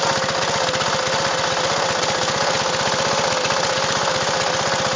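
Small gasoline engine of a miniature-railway speeder running steadily as the speeder travels along the track, a fast, even chugging with a steady whine over it.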